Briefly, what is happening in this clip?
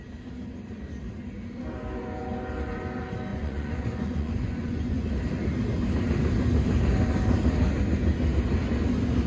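Freight train of loaded coal cars rolling past, the wheels and cars rumbling and clattering, growing steadily louder.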